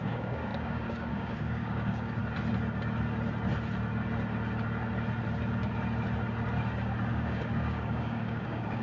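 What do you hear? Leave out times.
Vehicle engine running steadily under way, heard from inside the cab with road noise.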